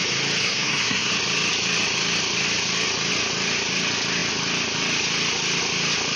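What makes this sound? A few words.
rototiller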